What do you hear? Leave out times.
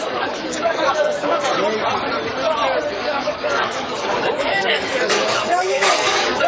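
Crowd chatter: many people talking over one another at close range, with no single voice standing out.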